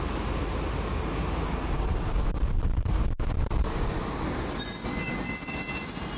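JR Freight EH800 electric locomotive (EH800-1) moving slowly past at close range with a steady low rumble. From about four seconds in, its wheels squeal in several high pitches.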